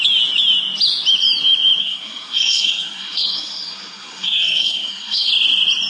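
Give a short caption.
Birds chirping and singing in quick, repeated short phrases.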